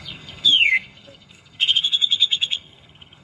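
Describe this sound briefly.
Grey-cheeked bulbul (cucak jenggot) singing in loud, separate phrases.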